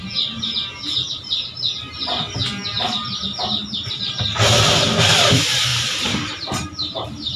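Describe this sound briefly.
Small birds chirping rapidly and continually, each chirp a quick falling note, with a few light knocks.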